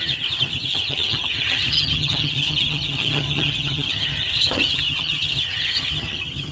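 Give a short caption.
A large flock of baby chicks peeping without pause, a dense high-pitched chorus of many overlapping cheeps.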